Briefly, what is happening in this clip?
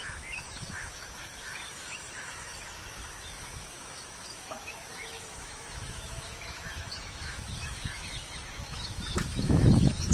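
Baya weaver birds chirping and chattering.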